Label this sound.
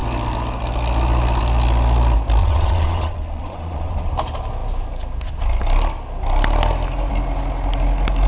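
tractor engine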